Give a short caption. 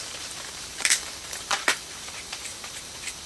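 Scattered small clicks and taps of seasoning bottles and their caps being handled and opened.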